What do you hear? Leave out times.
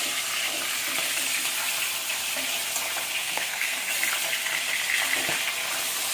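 Foli fish pieces, salted, deep-frying in hot oil in a steel kadai.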